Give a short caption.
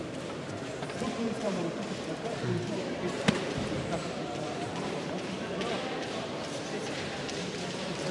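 Indistinct chatter of many voices echoing in a large sports hall, with a few sharp thuds scattered through it.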